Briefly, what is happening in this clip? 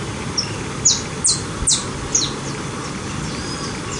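Scattered short, high bird chirps, a few at a time.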